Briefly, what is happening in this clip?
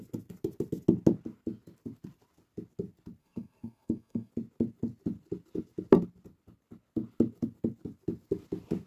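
Fingertips rapidly patting a filled dough pastry flat on a floured metal tray.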